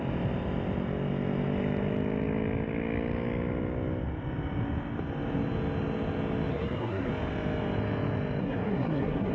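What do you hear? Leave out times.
Honda CBR500R's parallel-twin engine running under way, its pitch rising and falling through the bends, over steady wind noise on the microphone.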